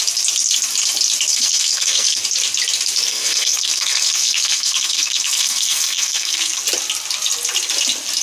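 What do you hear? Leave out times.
Dried red chillies and tempering spices frying in hot oil in an iron kadai.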